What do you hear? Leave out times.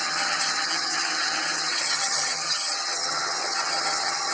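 Corded electric drill running continuously as it drills into a ceramic-tiled wall, its motor pitch wavering slightly as the bit cuts.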